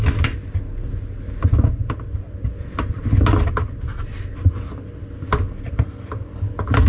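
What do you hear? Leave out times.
A new rubber diverter valve seal, slick with rinse aid, being pressed by hand into the plastic sump housing of a KitchenAid dishwasher: scattered small clicks and knocks of plastic, with three louder knocks.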